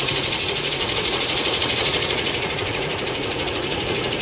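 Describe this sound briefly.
Helicopter running close by, its rotor chopping steadily over a steady high-pitched turbine whine.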